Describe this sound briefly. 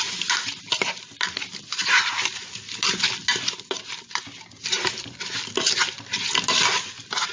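Spatula stirring and scraping sliced bananas, spices and water in a pressure cooker pot, in many irregular strokes.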